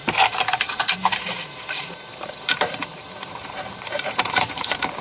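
Scattered light clicks, taps and small metallic rattles of hands handling a cable and its metal connector inside a plastic control-box enclosure.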